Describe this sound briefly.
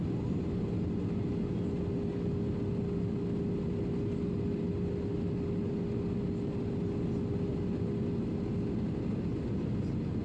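Steady cabin noise of a jet airliner on approach, heard from a window seat over the wing: a low, even rumble of airflow and turbofan engine with a constant hum running through it.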